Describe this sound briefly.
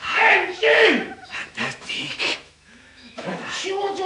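A drunken man's voice, slurred and without clear words, rising and falling in pitch.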